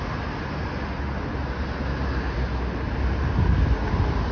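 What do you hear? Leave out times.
Steady city street traffic, vehicles passing on the road.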